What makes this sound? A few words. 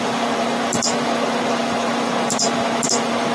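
computer mouse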